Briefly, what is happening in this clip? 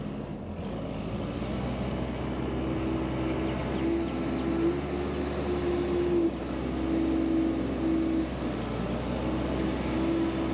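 Case 580M XT skip loader's diesel engine running as the machine drives.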